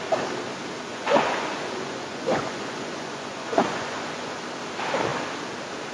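A person drinking steadily from a plastic bottle of chilled jelly milk drink, swallowing in gulps: five swallows a little over a second apart.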